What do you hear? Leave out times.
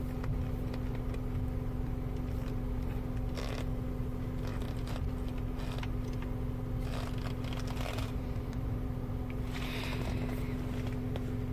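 Steady low hum in a car's cabin, with scattered light clicks of a fingertip tapping the head unit's touchscreen and rustling of a leather jacket sleeve.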